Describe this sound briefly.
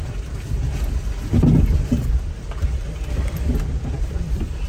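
Toyota Innova Crysta driving over a rough off-road track, giving a steady low rumble.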